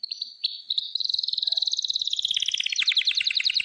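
Gloster canary singing: a few short high notes, then a long, fast trill of rapidly repeated notes that grows louder toward the end.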